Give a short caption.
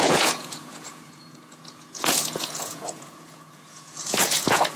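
Handling noise from a handheld camera being moved about: a handful of short rustles and bumps at irregular intervals, with near quiet between them.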